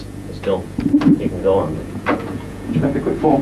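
Indistinct voices talking in a small room, with a few small knocks in between.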